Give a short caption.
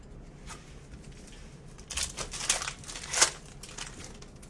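A stack of Panini Spectra trading cards being handled and flipped through by hand, giving rustling and crinkling bursts.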